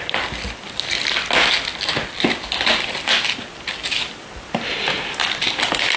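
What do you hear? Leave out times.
Clear plastic shrink wrap being pulled, torn and crumpled off a cardboard retail box by hand.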